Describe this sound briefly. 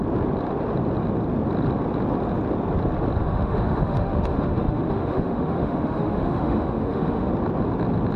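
Steady rush of wind on the camera's microphone, mixed with tyre and road noise, from a road bicycle descending fast.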